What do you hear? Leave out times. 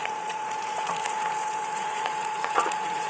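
Small potato dumplings frying gently in butter and garlic in a stainless steel skillet, a faint, steady sizzle, with a wooden spatula scraping and knocking against the pan a few times as they are stirred. A faint steady high tone runs underneath.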